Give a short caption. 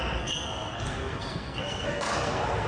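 Court shoes squeaking on a wooden badminton floor in a large echoing hall.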